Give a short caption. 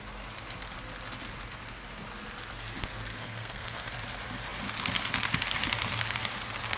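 Fleischmann H0 model train running on its track.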